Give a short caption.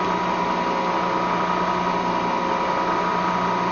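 Milling machine spindle running steadily with a held high whine while a drill-chuck tool cuts into a steel T-slot nut.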